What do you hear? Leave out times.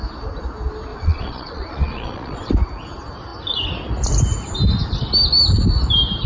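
Several small songbirds singing and chirping in short, overlapping phrases throughout, over irregular low rumbles and thumps.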